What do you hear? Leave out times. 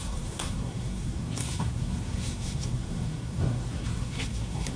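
Packaging and small items being handled close to the microphone: a string of short crackles and clicks, irregular throughout, over a steady low hum.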